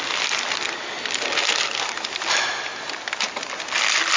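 Clear plastic bag crinkling and rustling in irregular bursts as an air compressor is unwrapped and handled in it, the loudest crinkle near the end.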